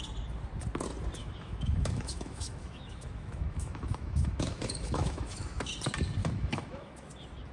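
A tennis rally on an outdoor hard court: a racket strikes the ball and the ball bounces on the court, heard as irregular sharp knocks, along with footsteps on the court surface.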